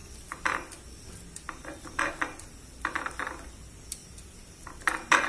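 Steel spoon on a ceramic plate while spreading filling on bread: a few faint, scattered scrapes and clinks.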